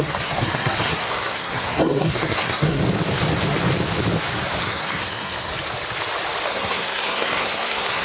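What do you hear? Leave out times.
Steady rush of wind and choppy sea water along a sailing catamaran's hull.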